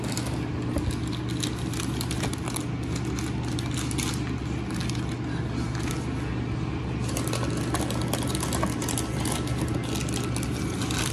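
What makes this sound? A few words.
plastic bag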